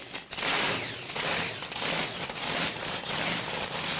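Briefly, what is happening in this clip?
A drag car's engine running through open, unsilenced exhaust headers, loud and crackling throughout.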